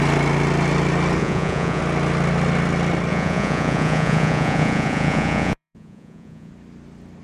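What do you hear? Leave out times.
Small engine-driven air compressor running at a steady speed as it rides past on a flatcar, supplying air for a test run of a 15-inch-gauge 4-12-2 locomotive.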